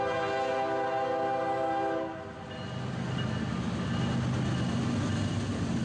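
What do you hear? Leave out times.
Norfolk Southern diesel freight train led by a GE ES44AC locomotive, sounding its multi-note air horn for a grade crossing.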